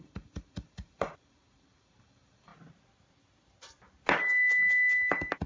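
Chef's knife chopping fresh herbs on a cutting board: a handful of quick knife strikes. Midway, a sharp metal clink with a steady ring lasting about a second, as the knife meets the stainless steel mixing bowl. Rapid chopping resumes near the end.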